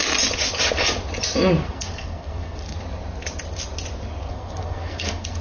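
Crisp cracks and clicks of boiled crab and shrimp shells being peeled and picked apart with the fingers, with wet sucking and smacking at the mouth. The clicks are densest in the first two seconds and come only now and then after that.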